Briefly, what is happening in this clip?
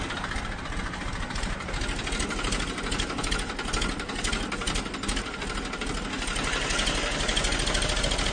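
Small electric gear motors of a homemade cardboard RC tractor running with a steady whirring buzz.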